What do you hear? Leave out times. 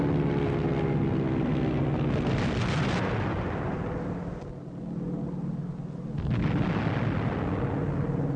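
Heavy artillery fire and bomb explosions from an old newsreel soundtrack.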